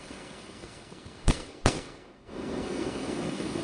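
Two sharp firework bangs about a third of a second apart, about one and a half seconds in, followed by a steady noise.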